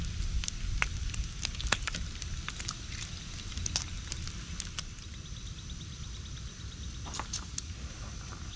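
Bacon crackling on an electric griddle, with scattered sharp pops and clicks as the strips are turned and lifted off. A steady low rumble runs underneath.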